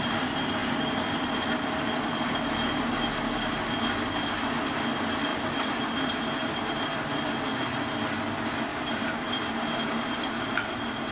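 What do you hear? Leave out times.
Geared bench lathe running steadily under power while its tool turns down a steel bar, a continuous mechanical noise with several steady whining tones.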